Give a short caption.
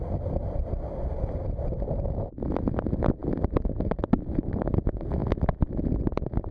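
Waterfall pouring onto the camera's microphone: a loud, steady rush of falling water with constant crackling splashes of drops striking the mic.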